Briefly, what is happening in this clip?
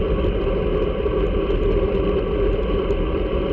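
Steady rumble of wind buffeting and road vibration picked up by a camera mounted on a road bike's handlebars while riding.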